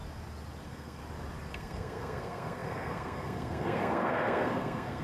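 A passing vehicle: a rushing noise swells for a few seconds, peaks, then eases off.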